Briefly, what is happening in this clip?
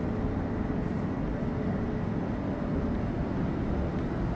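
Steady city background hum of the kind traffic makes heard from a side lane.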